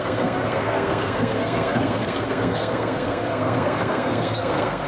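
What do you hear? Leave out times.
Heavily loaded truck's engine running steadily as it drives along a rough dirt road, heard from inside the cab.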